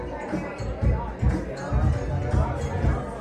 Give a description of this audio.
sweetwater tavern, 400 e congress st, detroit, mi 48226